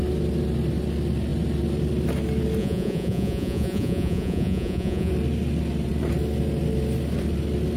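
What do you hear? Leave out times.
Mini excavator's diesel engine running steadily under working load as the excavator dumps a bucket of dirt into a dump truck and swings back to dig. A few faint knocks come through.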